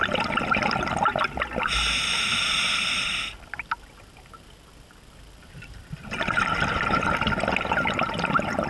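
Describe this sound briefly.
Scuba diver breathing through a regulator underwater.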